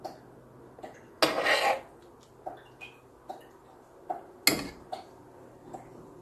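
Metal serving spoon scraping and knocking against a skillet and plate while stew is served onto rice: a short scrape about one and a half seconds in, a sharp clink about four and a half seconds in, and a few light ticks.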